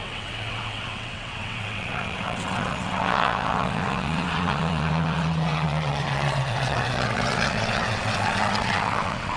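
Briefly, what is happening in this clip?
Hawker Hurricane's Rolls-Royce Merlin V12 engine and propeller as the fighter flies past.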